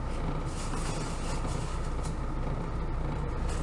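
Steady low hum of room background noise, with faint rustling of foam packing peanuts and a plastic bag being handled.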